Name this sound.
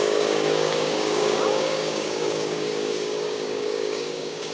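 drone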